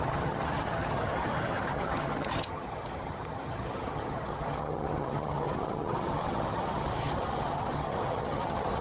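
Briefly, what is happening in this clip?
Field insects chirping steadily in high, evenly repeating pulses over a haze of outdoor noise.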